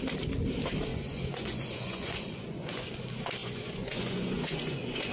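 Footsteps climbing granite stairs, a sharp click with each step, about one to two a second.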